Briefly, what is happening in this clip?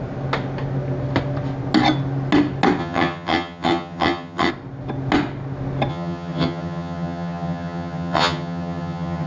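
Hand tools working the nuts and bolts off a radio mounting bracket: a run of sharp metallic clicks and knocks.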